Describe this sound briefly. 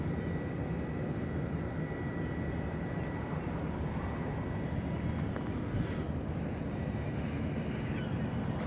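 Steady low engine drone from a Great Lakes bulk freighter manoeuvring astern, with a faint steady high whine above it; the drone eases slowly.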